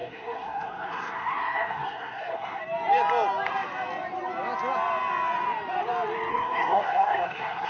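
People's voices calling and shouting without a break during a two-horse race on a dirt track, growing steadily louder as the horses near the finish.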